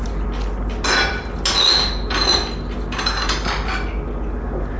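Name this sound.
dishes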